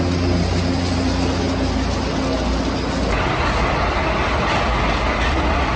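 São Paulo Metro Green Line train running between stations, heard from inside the car: a steady loud rumble with a low motor hum. About three seconds in, the hum gives way to a rougher, brighter rumble.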